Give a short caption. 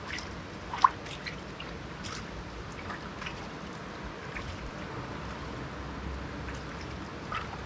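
Mountain stream babbling and trickling: a steady soft rush of water with scattered small drips and plops.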